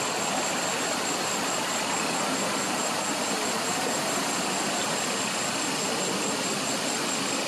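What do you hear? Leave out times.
Insects trilling steadily outdoors: a high, fast-pulsed chirring that never stops.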